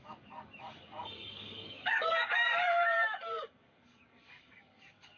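An Aseel rooster crows once, loud and lasting about a second and a half, starting about one and a half seconds in. Before it, chickens give a run of short clucks, about four a second.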